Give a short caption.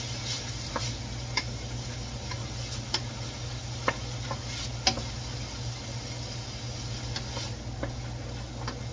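Onion and garlic sizzling in oil in a frying pan while a wooden spoon stirs them, with irregular sharp knocks and scrapes of the spoon against the pan.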